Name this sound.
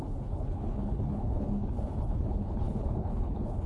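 car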